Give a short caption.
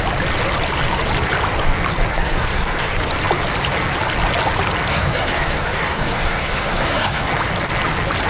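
River water running with a steady rushing, broken by uneven low rumbles.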